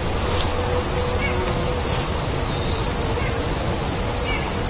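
Steady, faint, high-pitched drone of an insect chorus, with a few faint short chirps over it.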